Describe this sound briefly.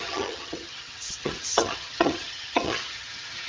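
A wooden spoon stirring shrimp and peppers in a frying pan, scraping and knocking against the pan in irregular short strokes over a light sizzle of frying.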